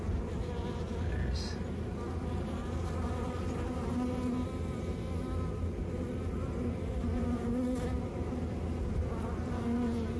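Honeybees buzzing around broken honeycomb: a steady hum of many wings, with single bees flying close by now and then and briefly raising a louder, wavering drone.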